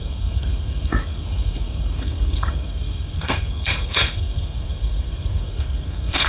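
A few small, sharp metal clicks as a wrist pin is handled and fitted into an old aluminium two-stroke piston, the sharpest about three and a half seconds in.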